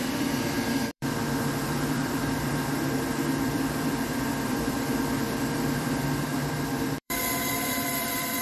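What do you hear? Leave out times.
Hankook CNC lathe turning a ductile iron roll: the spindle running steadily while the tool cuts, a loud machine sound with several steady whining tones.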